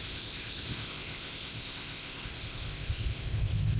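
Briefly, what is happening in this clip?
Dense, continuous calling of a large flock of birds gathering to roost in trees at dusk.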